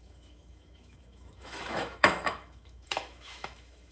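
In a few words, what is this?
kitchen utensils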